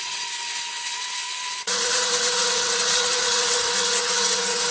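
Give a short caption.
Angle grinder with a wire cup brush scrubbing rust and old paint off a sheet-metal electric motor housing: a steady motor whine over scratching bristles.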